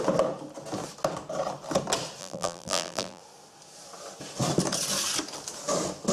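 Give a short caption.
A large corrugated cardboard box being opened by hand: the cardboard rustles and scrapes as the flaps are pulled back.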